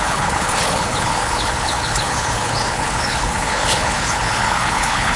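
Steady low rumble inside a parked car's cabin, the car's engine idling. A few faint, short high chips come through about a half to one and a half seconds in.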